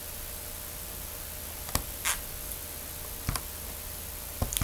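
A few short, sharp clicks of a computer mouse, about five spread irregularly over the seconds, over a steady low hum of background noise.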